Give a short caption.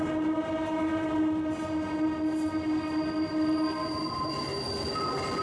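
Kurobe Gorge Railway trolley train running on its narrow-gauge track with a steady rumble of wheels on rail.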